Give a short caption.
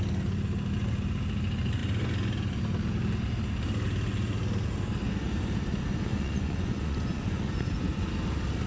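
An off-road ATV engine running hard through the whole stretch.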